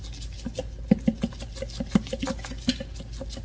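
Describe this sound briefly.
Grated Parmesan being shaken out of a plastic shaker canister into a pot of tomato sauce.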